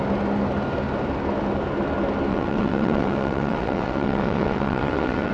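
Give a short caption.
Leonardo AW139 twin-turboshaft helicopter running on the ground with its rotors turning: a steady turbine and rotor hum with a thin high whine.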